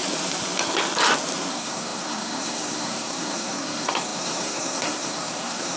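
A slotted spatula clicking and scraping against the frying pan and plate as a pancake is lifted out and set down: a quick cluster of clicks about half a second in, then two lighter taps later, over a steady faint hiss.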